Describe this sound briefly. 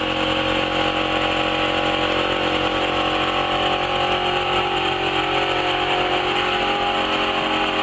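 Two-head laser fabric-cutting machine running: a steady mechanical hum made of several unchanging tones over a even haze.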